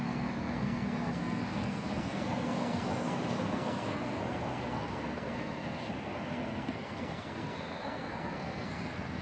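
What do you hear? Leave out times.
Motor traffic going by.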